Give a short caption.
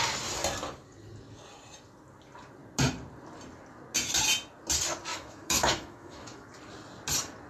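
Metal spoon knocking and scraping against the inside of a stainless steel saucepan as chopped tomatoes are stirred, in many short, irregular strokes.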